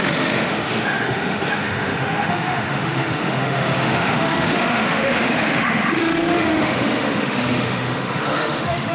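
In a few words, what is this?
go-kart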